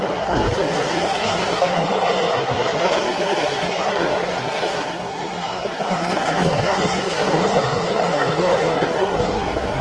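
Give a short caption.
Steady wind noise, with low gusts buffeting the microphone now and then.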